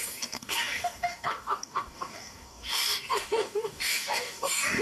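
People giggling and laughing in short, breathy bursts while playing on a trampoline, with a few sharp knocks near the start.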